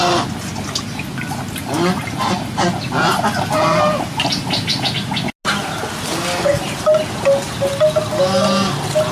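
Domestic waterfowl calling repeatedly in the background, with a run of short, even, clear notes in the second half.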